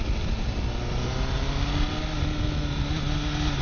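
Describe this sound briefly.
Motorcycle engine running under way with steady road and wind noise.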